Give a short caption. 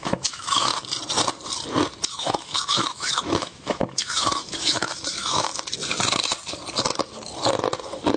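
Freezer frost being bitten and chewed close to the microphone: a dense, unbroken run of rapid icy crunches.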